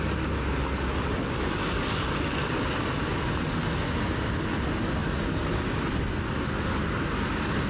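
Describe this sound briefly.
Diesel engines of several hydraulic excavators running hard together, a steady loud roar whose pitch rises and falls as the machines work.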